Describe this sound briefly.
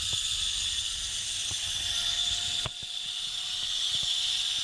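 Zipline trolley pulleys running along a steel cable at speed: a steady high whine with a fainter lower tone that slowly rises and falls. Wind buffets the microphone underneath.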